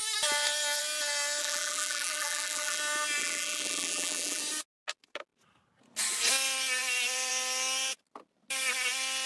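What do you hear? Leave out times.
Cordless Makita jigsaw cutting a curved line through a wooden rocker blank: a steady motor whine with the buzz of the blade, cutting out and starting again several times.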